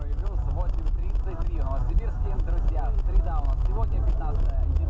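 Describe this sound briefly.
Low rumble of a moving car.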